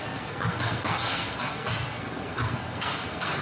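Chalk tapping and scratching on a blackboard as words are written: a run of short, irregular taps, about three a second.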